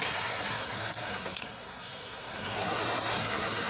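Concrete mixer's engine running steadily, with one sharp knock about one and a half seconds in.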